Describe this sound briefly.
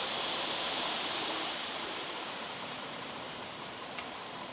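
Automated truck-wash water jets spraying over a semi truck's windshield and cab, heard from inside the cab as a steady rushing hiss.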